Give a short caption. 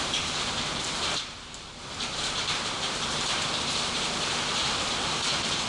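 Refrigerator shredding and crushing line running: a loud, dense clatter over a steady low motor hum, dipping briefly a few times.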